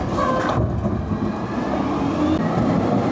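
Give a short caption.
2011 Peterbilt 320 garbage truck with a Wayne Curbtender body, its engine running with a few knocks.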